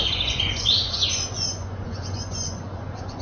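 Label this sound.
bird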